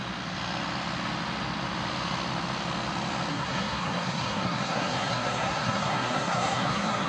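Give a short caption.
John Deere tractor's diesel engine running under load while it pulls a Lely Welger round baler over a hay windrow, with the baler's machinery working.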